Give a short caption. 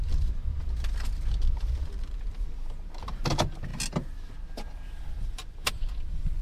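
Car's steady low engine and road rumble.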